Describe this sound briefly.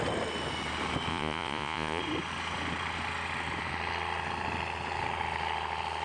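Belarus MTZ 3022 tractor's diesel engine running steadily under load while pulling a disc harrow: a constant low drone with a whine on top that drifts slightly in pitch.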